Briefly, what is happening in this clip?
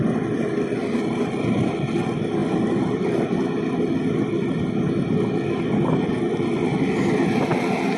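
Steady road noise of wheels rolling fast over fresh asphalt, with wind on the microphone and a low, even hum.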